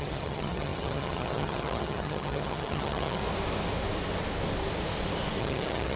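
Steady rain falling, an even hiss that holds constant throughout.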